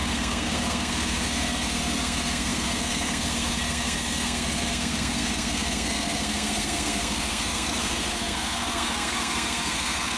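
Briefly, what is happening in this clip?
Large sawmill band saw running steadily while slabs of wangkal wood are sawn into boards, a continuous machine drone.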